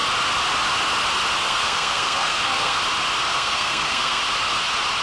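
Chicken legs frying in hot oil in a wok: a loud, steady sizzle.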